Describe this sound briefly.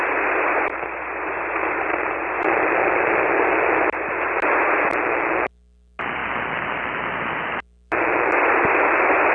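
Open single-sideband ham radio channel on the 40-metre band with no station answering: steady receiver hiss through the narrow voice passband, with a few faint clicks.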